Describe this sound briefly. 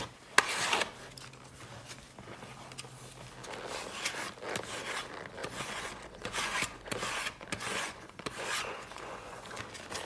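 Coarse sandpaper on a hand sanding block rubbing over the edge of a leather insole on a wooden shoe last. Short scratchy strokes come in irregular runs, smoothing the insole's edge into an even curve around the toe.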